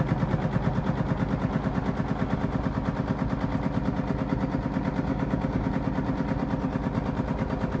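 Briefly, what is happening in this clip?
1948 Field Marshall Series 2 tractor's single-cylinder two-stroke diesel engine, freshly rebuilt, running steadily with a rapid, even stream of exhaust pops.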